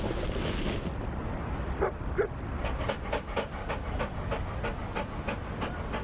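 Dog panting rapidly, about four breaths a second, after two short yips about one and a half seconds in.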